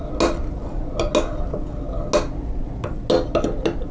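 Metal spoon stirring hot milk curdling with vinegar in a ceramic mug, clinking against the side of the mug about once a second, with fainter ticks in between.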